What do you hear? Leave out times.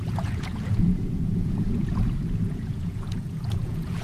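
Muffled underwater water noise picked up by a submerged camera: a steady low rumble.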